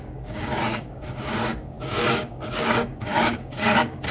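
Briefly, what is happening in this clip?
Fingers scraping and rubbing the thick frost on the walls of a freezer compartment.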